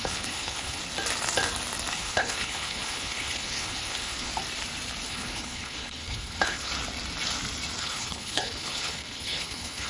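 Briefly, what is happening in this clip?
Sliced yellow onions frying in olive oil and butter in a stainless steel pot, a steady sizzle, stirred with a wooden spatula that scrapes and taps against the pot now and then. The onions are cooking down toward caramelization.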